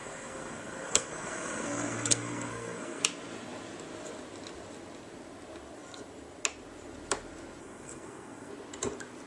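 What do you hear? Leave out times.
About a dozen sharp clicks and taps at irregular intervals as a plastic hook works rubber bands over the clear plastic pegs of a rubber-band loom.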